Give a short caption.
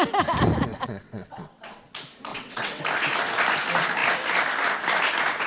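Studio audience applauding.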